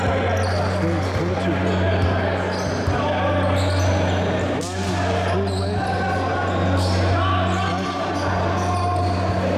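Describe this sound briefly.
A basketball bouncing repeatedly on a hardwood gym floor during play, the bounces echoing in a large hall, with players' and spectators' voices and a steady low hum underneath.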